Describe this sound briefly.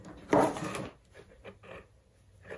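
A short burst of compressed air from an air blow gun at 80 PSI, fired into a fibreglass cowl mold to blow the part loose.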